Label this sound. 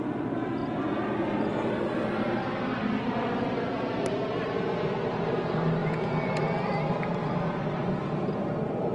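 engine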